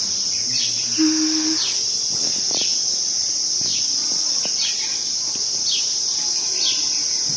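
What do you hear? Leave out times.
Steady, high-pitched chirring of crickets or other insects.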